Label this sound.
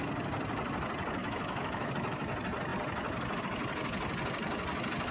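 tractor engine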